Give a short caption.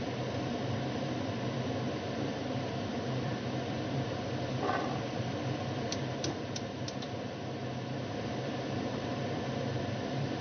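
Cooking utensils clinking and knocking against pans in several short clusters, over a steady low hum.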